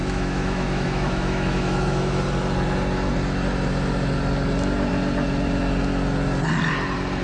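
A boat's engine running steadily at a constant speed, with a brief louder noise about six and a half seconds in.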